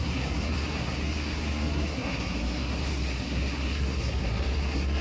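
Low, steady rumble of a large ro-ro ferry's engines as it manoeuvres slowly alongside the quay to berth.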